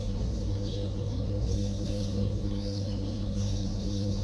This terminal station is located a few hundred metres away from Qalet Marku Bay, where the submarine cable was pulled ashore in December 2013. At the Terminal Station, electricity from the submarine cable will be received at 220kV and stepped down to 132kV. It is then fed to the Maltese grid via cables passing through a purposely-built 6.5 kilometres tunnel leading to the Kappara Distribution Centre. The cables connecting the Terminal Station to the Distribution Centre comprise three circuits, each with three single core cables in trefoil formation. At the other end of the terminal, the Interconnector cable heads towards Sicily through an 850 metre underground culvert until it reaches Qalet Marku Bay, at Bahar ic-Caghaq.
Some shooting is going on nearby.
(SD702, DPA4060)